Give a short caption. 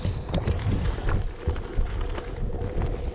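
Onewheel electric board rolling fast down a dirt trail: wind buffeting the microphone and tyre rumble over the dirt, under a steady hum from the hub motor, with scattered sharp clicks.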